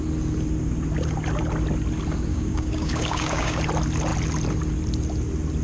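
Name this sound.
water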